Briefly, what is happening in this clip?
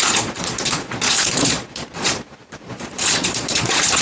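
Plastic wrapper of a Paleta Payaso clown-face lollipop crinkling as it is handled and pulled open, in four crackly bursts with short pauses between them.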